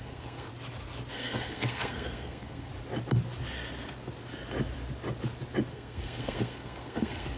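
Razor blade cutting and scraping a red plastic piece by hand: faint scattered scratches and small clicks, with one sharper click about three seconds in. A low steady hum runs underneath.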